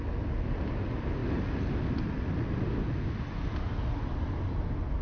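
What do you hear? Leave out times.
Road traffic going by, a steady wash of car noise that swells and eases as vehicles pass.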